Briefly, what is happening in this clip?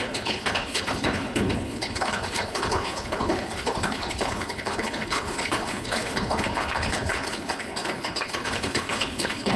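Rapid tap-dance footwork: the metal taps of tap shoes striking the stage floor in quick, dense runs.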